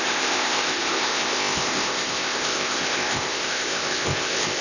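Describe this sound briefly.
Steady rush of water spraying from an aerial ladder's master-stream nozzle and a hose line onto a burned roof.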